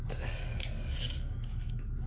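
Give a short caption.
Dry cat kibble clicking and skittering on a hard floor as cats chase and bat at the pieces: scattered sharp ticks.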